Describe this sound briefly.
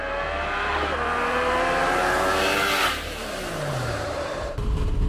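Yamaha MT-09's three-cylinder engine accelerating under way, its pitch climbing in two rising sweeps.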